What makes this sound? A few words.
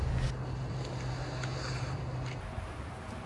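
wind noise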